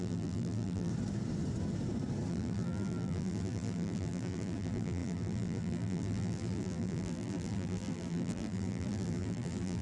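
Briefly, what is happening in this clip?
Steady rumble of a jet airliner's engines and rolling wheels heard from inside the cabin as the plane moves along the runway.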